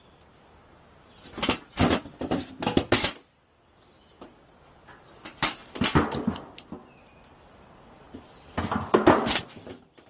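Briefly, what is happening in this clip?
A young goat's hooves clanking and clattering on metal trash-can lids as it hops from can to can, in four bursts of quick knocks with short pauses between.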